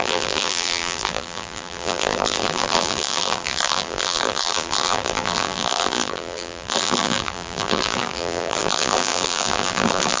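Baking paper crinkling and rustling in irregular bursts as it is rolled and pressed by hand around a bacon roll, with a short lull about two-thirds of the way through.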